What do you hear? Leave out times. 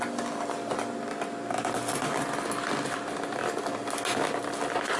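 A phone's retail box being worked open by hand: scattered rustles, scrapes and sharp clicks of card and plastic packaging.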